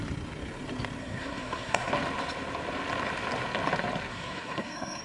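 Fire truck driving past on a dirt track, a steady engine and road noise.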